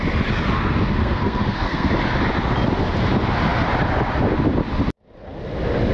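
Strong wind buffeting the microphone of a handlebar camera on a moving bike: a loud, steady rumble. About four and a half seconds in it cuts out sharply, then swells back within a second.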